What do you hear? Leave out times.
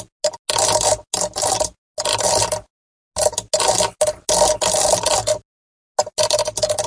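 Typing on a computer keyboard: quick runs of keystroke clicks in short, irregular bursts, with complete silence between the bursts and a faint hum heard only while the keys are clicking.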